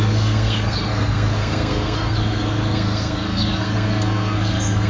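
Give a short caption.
Steady low machine hum.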